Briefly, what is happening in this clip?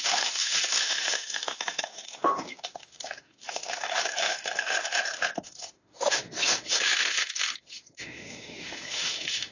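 Small rusty steel screws being scrubbed and washed in a metal tray: brush scrubbing, screws clinking against the tray, and water splashing. The sound comes in several stretches broken by short pauses.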